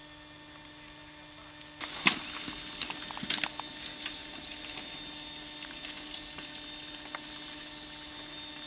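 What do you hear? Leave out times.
Steady low electrical hum made of several faint unchanging tones.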